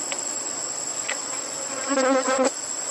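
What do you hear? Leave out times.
Steady high-pitched insect chorus, one unbroken shrill note over a faint hiss.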